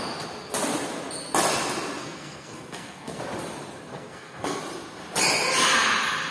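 Badminton rackets striking a shuttlecock in a doubles rally: sharp hits about once a second, each ringing on in the echo of a large hall.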